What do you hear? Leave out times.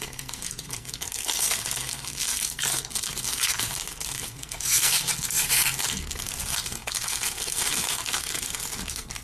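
Foil wrapper of a Panini Spectra trading-card pack being torn open and crinkled by hand, irregular crackling and tearing throughout.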